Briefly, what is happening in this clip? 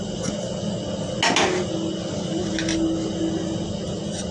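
Stainless-steel bowls and plates knocking and clinking as they are handled.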